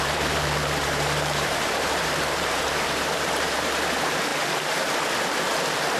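Shallow river rushing over rocks in a small rapid, a steady even rush of water. A low steady hum underneath dies away in the first half.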